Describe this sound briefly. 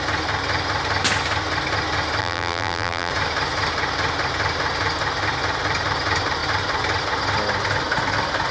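Farm tractor's diesel engine idling steadily just after starting, inside an enclosed brick shed, with a fast, even clatter.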